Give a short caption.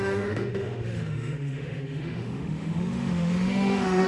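Folkrace cars racing on a gravel track: several engines revving up and down through the gears, swelling loud as cars pass close several times and fading away between passes.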